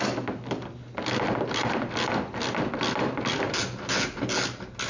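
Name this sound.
ratchet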